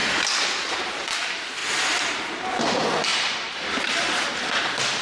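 Ice hockey play: about seven sharp clacks and bangs of sticks, puck and players against the boards, over a steady hiss of skates on the ice and faint arena chatter.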